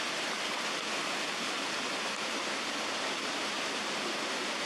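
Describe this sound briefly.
Steady, even hiss with a few faint ticks scattered through it; no monkey calls.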